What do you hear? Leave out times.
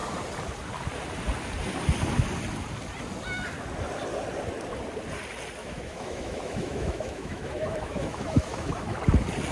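Small waves lapping and washing against a rocky shoreline, with wind buffeting the microphone.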